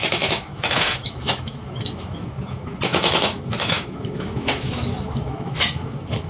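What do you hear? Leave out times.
Wooden bird cage bars and frame pieces knocking and clattering against a hard floor and each other as they are handled: scattered light clicks.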